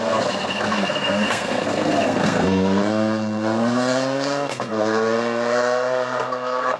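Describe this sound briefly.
Ford Fiesta rally car accelerating hard on a tarmac stage, its engine note climbing steadily through the revs.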